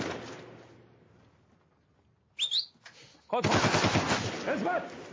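Gunfire in a tunnel: a loud burst just before the start dies away over about two seconds, then another sudden loud burst of shots comes about three and a half seconds in and fades out, with a short high rising whistle between them.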